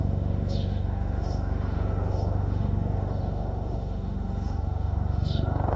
20171123_0603-0612 arrivée des hélicos de tourisme CILAOS
Mais là c'est le ballet d'ouverture pour le réveil.
23 November, ~06:00